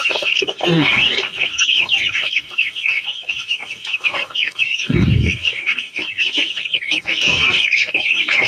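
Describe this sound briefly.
A crowd of 12-day-old broiler chicks peeping constantly, a dense high chorus of rapid cheeps.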